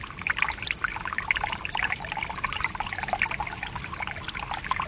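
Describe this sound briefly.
Small creek trickling over rocks and spilling in a thin fall into a shallow pool: a steady babble of many small splashes and gurgles.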